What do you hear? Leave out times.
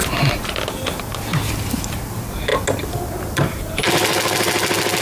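Small plastic clicks and handling knocks of a battery being swapped.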